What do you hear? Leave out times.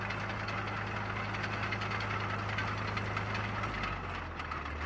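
1949 Caterpillar D2 crawler's four-cylinder diesel running steadily as the crawler drives along, growing gradually louder as it comes closer.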